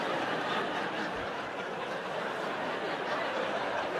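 A large theatre audience laughing, a steady wash of many voices that swells up just before and carries on throughout.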